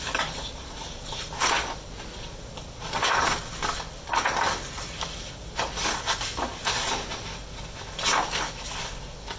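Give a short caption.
Paperback book pages being turned by hand.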